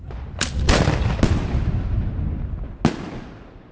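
Italian cylinder aerial firework shell bursting overhead: a series of sharp bangs, the loudest about a second in and a last one about three seconds in, each trailing off in a rolling echo.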